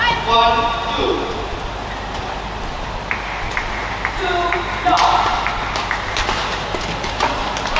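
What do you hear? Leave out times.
Badminton rallies: sharp clicks of rackets striking the shuttlecock, mixed with short high squeaks of players' shoes on the court mat, over a steady low arena hum.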